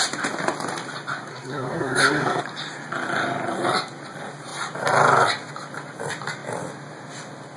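Small dogs growling in play while tugging at a toy between them, in several short bouts, the loudest about four and a half seconds in.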